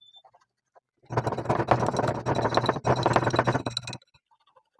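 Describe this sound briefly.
Wire whisk beating thick fruit-cake batter in a glass bowl, clinking and scraping against the glass.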